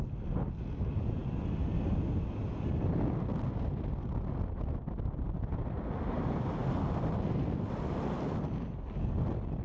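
Wind buffeting the microphone of a camera on a paraglider in flight in high wind: a loud, steady rushing noise that swells louder and brighter for a couple of seconds after the middle.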